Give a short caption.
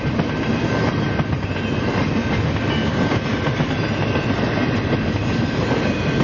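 Double-stack container train cars rolling past close by, a steady rumble of wheels clacking on the rail.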